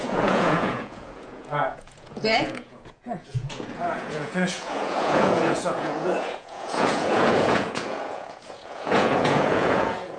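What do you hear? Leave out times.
Indistinct voices in short bursts with pauses between, while a Can-Am Maverick X3 side-by-side is pushed by hand.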